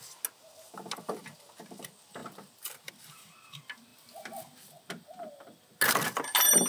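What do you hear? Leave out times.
Scattered light clicks and knocks of hands and tools working in an engine bay, freeing a radiator pipe from the back of the cylinder head.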